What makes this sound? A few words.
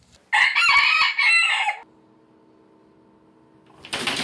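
rooster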